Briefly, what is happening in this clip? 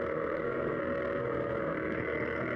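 Mattel V-RROOM! toy dump truck's battery-powered engine-noise maker running with a steady, buzzy, engine-like roar.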